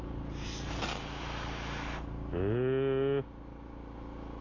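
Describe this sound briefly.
An engine running steadily at a constant speed.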